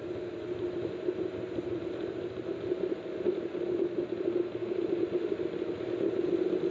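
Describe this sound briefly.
Car engine drone and road noise inside the cabin at highway speed, steady throughout with a slight slow drift in pitch.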